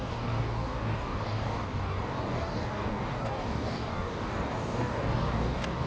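Steady urban road traffic: a constant low rumble and hiss of passing cars and buses.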